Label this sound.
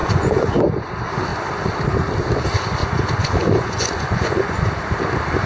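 vehicle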